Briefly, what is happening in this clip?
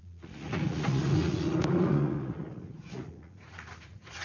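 Large-format heat press opening.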